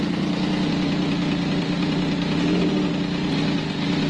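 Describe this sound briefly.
Yamaha MT-09's inline three-cylinder engine idling steadily.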